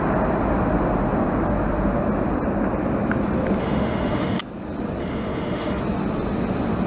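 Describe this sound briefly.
Low-floor city tram passing on street track.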